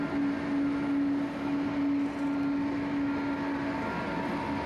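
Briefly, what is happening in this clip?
Jet airliner engines running: steady, loud engine noise with a constant low hum and fainter higher whine tones.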